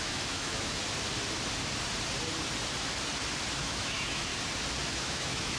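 Steady, even rushing hiss of water running over rock.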